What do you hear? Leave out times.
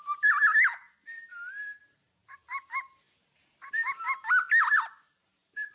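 Black-naped oriole singing.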